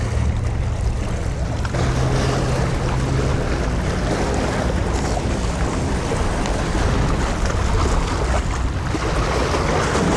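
Small lake waves washing and splashing against rocky shoreline riprap, with wind buffeting the microphone and a low steady rumble underneath. The wash swells to a louder splash near the end.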